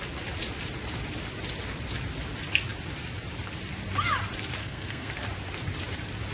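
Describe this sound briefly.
Steady rain falling on wet pavement, grass and parked cars, a dense patter of drops.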